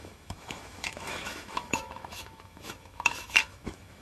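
Glass filament LED bulb being unscrewed from its lamp holder by hand: faint rubbing of the screw threads with a series of small clicks and taps of glass and plastic, the loudest a little after three seconds in.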